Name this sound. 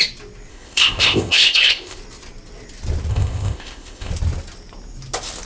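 budgerigar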